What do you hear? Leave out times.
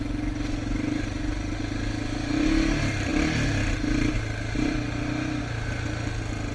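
Yamaha TT-R230's single-cylinder four-stroke engine running steadily while the bike is ridden along the trail.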